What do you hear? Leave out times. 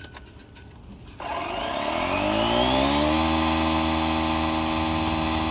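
A few sharp clicks as the hose chuck is fitted to the tyre valve.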